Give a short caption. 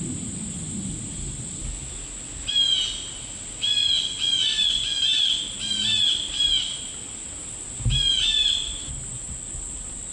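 A steady high-pitched insect drone runs throughout.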